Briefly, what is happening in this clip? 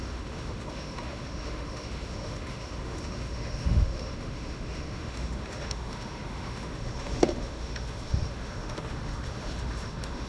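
Steady rush of moving water with a few light knocks and clicks, and a faint steady high whine underneath.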